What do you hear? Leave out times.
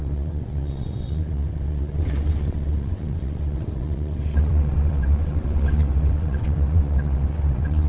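Cabin sound of a highway bus travelling at speed: a steady low engine and road rumble.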